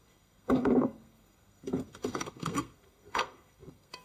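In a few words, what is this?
teaspoon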